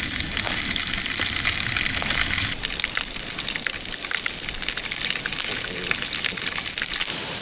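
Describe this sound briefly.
Sausages sizzling in a frying pan over a gas camping stove, with scattered crackling pops over the steady rushing hiss of the burner.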